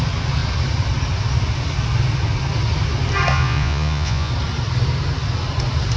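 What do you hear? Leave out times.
Steady, loud outdoor rumble and hiss.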